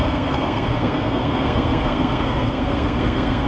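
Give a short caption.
Steady rushing noise heard from inside a car, with a low vehicle rumble underneath.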